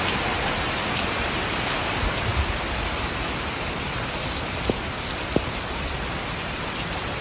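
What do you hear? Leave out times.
Steady heavy typhoon rain falling on wet ground and standing floodwater, with a few sharp taps now and then.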